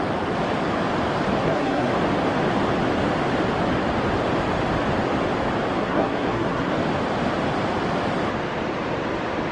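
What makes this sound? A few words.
ocean surf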